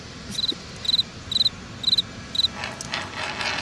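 Crickets chirping, about two short pulsed chirps a second, stopping a little before the end: the stock 'crickets' sound of an awkward silence after an unanswered question.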